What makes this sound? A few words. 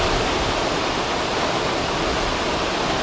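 fountain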